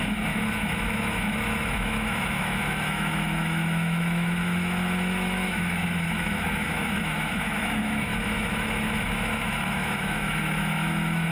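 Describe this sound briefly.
Racecar engine heard from inside the cockpit at race speed, loud throughout.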